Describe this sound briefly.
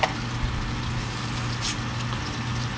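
Steady low mechanical hum.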